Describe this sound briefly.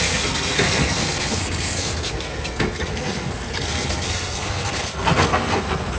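Heavy diesel engines of a Hyundai 220LC excavator and a dump truck running steadily under load. Several sharp clatters of broken rock are heard as the excavator bucket digs and loads.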